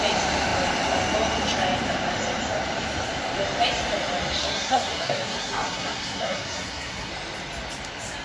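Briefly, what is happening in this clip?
Class 156 diesel multiple unit moving off along the platform, its underfloor diesel engines giving a steady low rumble that fades away.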